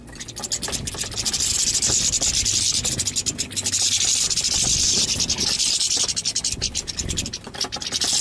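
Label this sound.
goldfinch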